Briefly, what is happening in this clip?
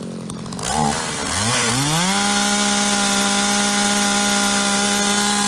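Zenoah G340AV 33.3 cc two-stroke chainsaw running with the chain free: it idles.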